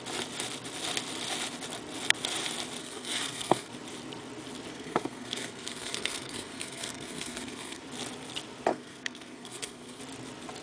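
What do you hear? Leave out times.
Model train running along the layout's track: a steady whirring rattle of motor and wheels.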